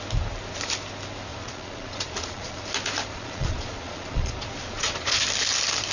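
Hands handling a plastic model kit figure: a few dull bumps and light plastic clicks, then plastic wrapping crinkling over the last second or so. A steady low electrical hum runs underneath.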